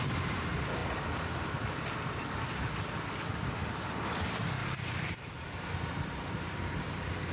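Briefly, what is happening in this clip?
Wind rushing over the microphone and traffic noise on a motor scooter riding down a town road: a loud, even rumble and hiss.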